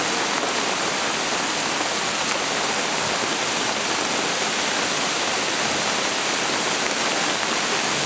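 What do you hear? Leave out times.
Small hailstones pelting wet asphalt and pavement.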